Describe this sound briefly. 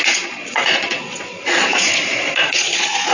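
Wooden spoon stirring and scraping dry toasted cassava flour (farofa) with meat and onions around a stainless steel pan: irregular gritty scrapes and light knocks of the spoon against the pan.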